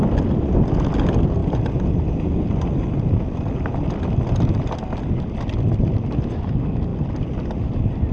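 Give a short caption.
Mountain bike riding fast down a dirt trail: tyres rumbling over the dirt, the bike rattling and wind on the microphone.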